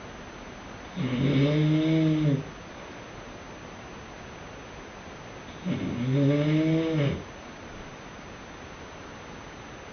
Sagres (Algarve)
Sagres. 2009/8/9. 9:08 a.m. Im trying to sleep with a snoring friend in the same room.